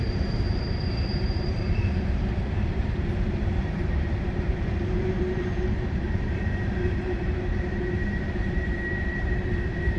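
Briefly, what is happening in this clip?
A freight train of empty Norfolk Southern coal hopper cars rolling steadily past, with a continuous rumble of wheels on rail.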